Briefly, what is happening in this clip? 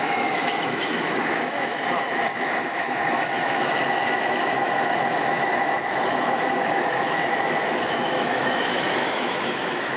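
Steady din of a busy exhibition hall: scale RC trucks running with their engine noise over a background murmur of visitors' voices.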